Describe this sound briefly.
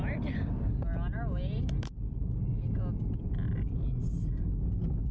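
Steady low rumble of a car's engine and tyres heard from inside the cabin while driving, with voices talking briefly at times.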